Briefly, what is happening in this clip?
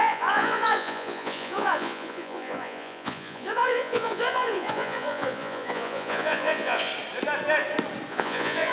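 Basketball game in a gym: a basketball bouncing on the court amid indistinct shouts and calls from players, coaches and spectators, all echoing in a large hall.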